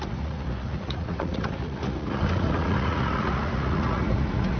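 Vehicle engine and road rumble heard from inside the cabin while driving slowly over a rough, stony dirt road, with a few small clicks and knocks. A little over two seconds in, a louder steady hiss joins the rumble.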